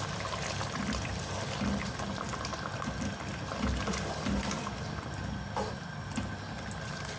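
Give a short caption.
Wooden spatula stirring beef pieces and yogurt-onion paste as they fry in an aluminium pot, making wet, sloshing stirring sounds. Now and then it knocks against the pot, and a steady hum runs underneath.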